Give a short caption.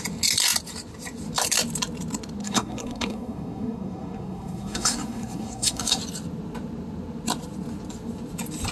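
Paper pull-tab lottery ticket tabs being pulled open by hand: short crisp snaps and crackles of tearing cardboard-like paper, coming in several brief clusters.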